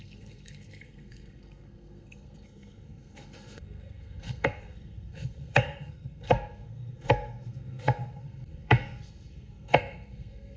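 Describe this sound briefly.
Kitchen sink work: knocks and clatter in a stainless steel sink.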